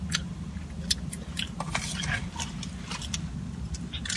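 Close-miked mouth sounds of someone chewing food, a run of short wet clicks and smacks over a steady low hum. Near the end comes a short burst of sipping through a straw.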